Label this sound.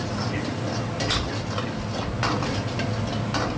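wok stirring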